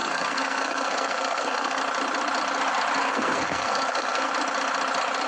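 BharatBenz truck's diesel engine idling steadily.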